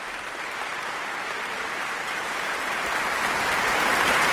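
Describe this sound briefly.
Concert audience applauding.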